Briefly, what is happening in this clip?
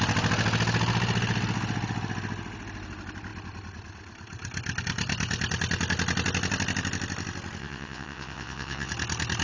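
Fiat 211 'La Piccola' tractor engine running as the tractor drives.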